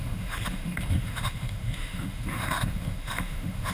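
Mountain bikes rolling down a gravel track: a steady low rumble of tyres on loose gravel, with scattered sharp clicks and rattles from the bikes.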